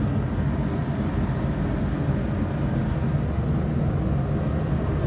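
Master 80,000 BTU radiant forced-air kerosene heater running just after lighting: its blower and burner give a steady low rushing noise with an even hum.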